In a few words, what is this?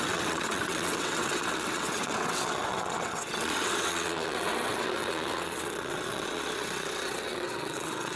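off-road engine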